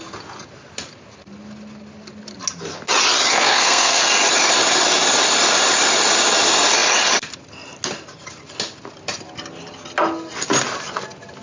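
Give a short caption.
An oxy-fuel cutting torch hisses steadily, heating a seized, rusted exhaust-manifold stud in a cast-iron cylinder head so that it can be turned out.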